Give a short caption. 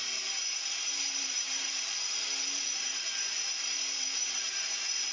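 Eibenstock EBS 1802 1800 W concrete grinder, first heard in a few short bursts.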